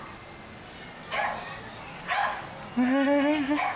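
An unseen dog barking: two short barks, then a longer, drawn-out bark about three seconds in, the loudest of them.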